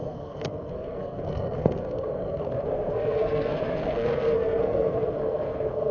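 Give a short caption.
Riding noise picked up by a bicycle-mounted camera: steady tyre rumble on pavement and wind on the microphone, with a few sharp clicks from bumps.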